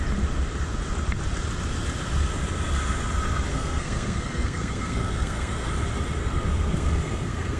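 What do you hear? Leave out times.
Bicycle ride on a city road: an uneven wind rumble on the camera's microphone with road traffic noise around.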